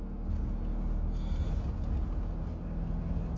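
Car driving on a paved road, heard from inside the cabin: a steady low rumble of engine and tyres, with one short low thump near the end.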